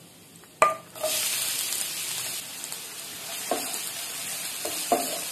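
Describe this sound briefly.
Chopped onions hitting hot oil in a non-stick kadai.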